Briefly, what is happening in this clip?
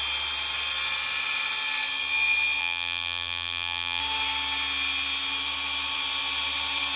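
Milwaukee battery-powered circular saw cutting through a length of timber.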